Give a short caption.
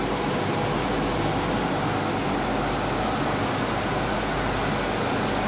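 Roller flour mill plant running: a loud, steady machinery roar with a faint steady hum.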